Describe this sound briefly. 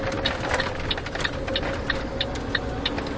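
A car driving along at a steady pace: its engine runs evenly over a low rumble of road noise.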